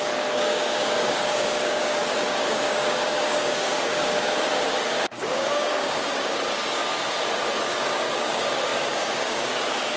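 Shark Rotator Professional Lift-Away (NV501) upright vacuum running steadily with its straight suction nozzle on a hardwood floor, sucking up flour: a steady airflow rush with a thin whine, broken by a very short dropout about halfway through.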